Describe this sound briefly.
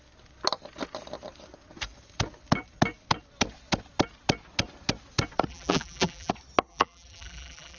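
Wooden pestle pounding in a wooden mortar.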